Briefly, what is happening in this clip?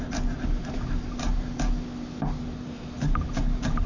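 Knife cutting food on a wooden cutting board.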